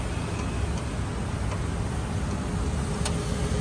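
Steady low rumble of road traffic, with a few faint clicks.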